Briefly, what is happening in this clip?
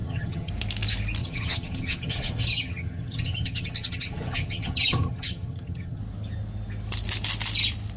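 Hands handling candy and wrappers: several bursts of crinkling rustle and a few sharp clicks over a steady low hum.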